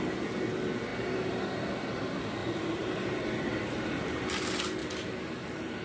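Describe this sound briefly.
Upright vacuum cleaner running steadily over carpet, a constant motor hum broken by three short, sharp rattles.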